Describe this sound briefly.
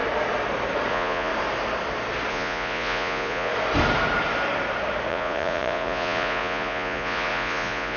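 Echoing ice-rink sound during a youth hockey game: a steady hum from the arena, with scattered shouts from players and spectators and the clicks and scrapes of sticks, skates and puck on the ice.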